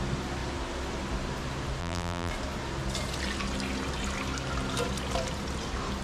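Chicken curry being ladled from a steel kadhai into a steel pot: gravy slopping and pouring, with the ladle clinking and scraping on the steel from about one and a half seconds in, over a steady background hum.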